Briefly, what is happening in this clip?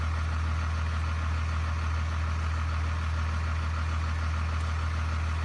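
Diesel school bus idling at its stop, a steady low drone.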